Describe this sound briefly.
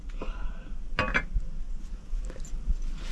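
Metal ladle tapping and scraping against a pot of boiling milk while stirring, heard as scattered light clicks.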